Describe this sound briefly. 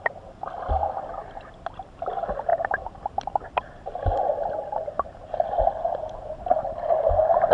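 Muffled underwater water noise against an action camera's waterproof housing as it is moved through the water.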